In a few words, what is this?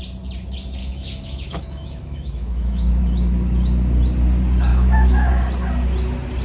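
rooster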